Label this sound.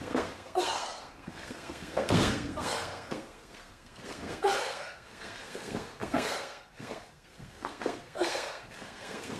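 breathing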